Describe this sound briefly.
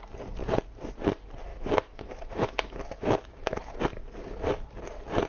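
Frosty crushed ice crunched between the teeth, close to the microphone.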